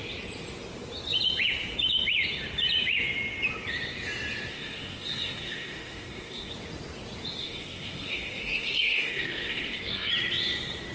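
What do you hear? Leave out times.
A songbird singing from the woodland edge.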